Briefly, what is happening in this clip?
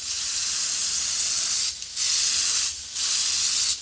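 Airbrush spraying Spectraflame paint for a filler coat.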